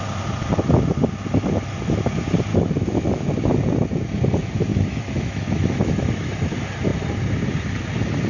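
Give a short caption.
A rough outdoor rumbling noise.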